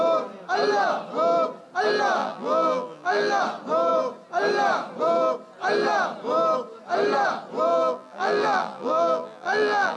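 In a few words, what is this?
chanting crowd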